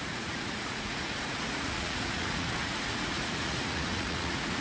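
Stream water cascading over rocks at the top of a sea-cliff waterfall, a steady rushing hiss.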